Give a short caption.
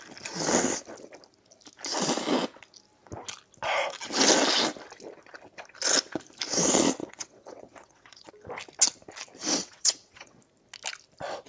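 Close-miked slurping of translucent noodles out of a chili broth.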